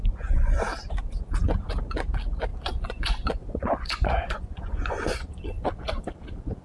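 Close-miked chewing of pickled-pepper chicken giblets and rice, with many sharp crunches and wet mouth clicks.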